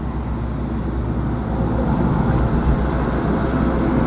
Boule et Bill, Jette, Belgique - Waiting at the bus stop
Cars, a little wind.
Région de Bruxelles-Capitale - Brussels Hoofdstedelijk Gewest, België / Belgique / Belgien, July 2022